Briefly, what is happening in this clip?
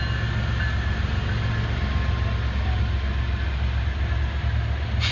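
A consist of diesel freight locomotives passing close by, their engines running with a loud, steady low rumble.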